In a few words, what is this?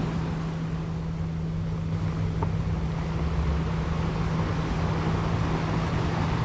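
ocean waves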